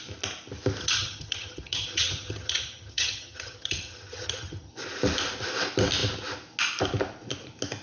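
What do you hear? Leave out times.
A spoon clicking and scraping against the inside of a glass jar in quick, irregular strokes as fermenting rice and fish are pressed down to pack them tight.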